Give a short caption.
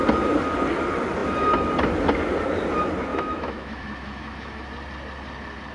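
15-inch gauge passenger train rolling past close by, its carriage wheels clicking over the rail joints.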